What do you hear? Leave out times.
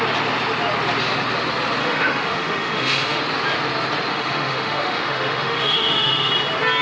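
Tata tipper truck's diesel engine running steadily close by.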